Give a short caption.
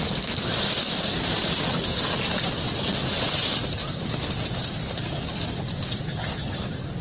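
Cow grazing, tearing and cropping mouthfuls of grass with crisp, irregular ripping and rustling of stems and leaves, louder in a couple of stretches.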